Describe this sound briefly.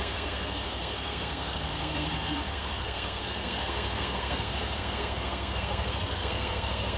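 Diesel-driven band sawmill running under a steady low drone while a teak plank is fed through the blade; the cut adds a high hissing whine that comes and goes several times.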